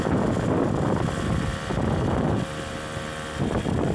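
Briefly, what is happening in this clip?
A vehicle's engine running as it drives along a rough dirt track.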